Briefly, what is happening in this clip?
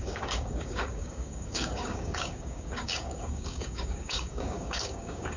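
Close-up eating sounds of a person eating curry and rice by hand: irregular wet smacks and clicks of chewing and of the fingers working the food.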